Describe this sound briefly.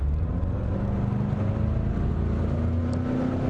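Boat outboard motor running under way.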